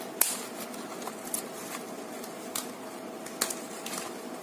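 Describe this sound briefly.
Scissors snipping through jackfruit-leaf cups: scattered, irregular sharp clicks and snips over a steady background hum.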